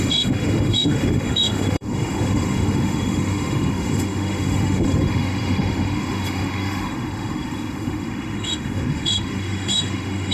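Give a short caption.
Rice combine harvester's engine running steadily.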